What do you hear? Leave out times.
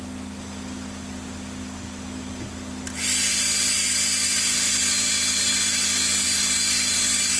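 Airbrush spraying paint.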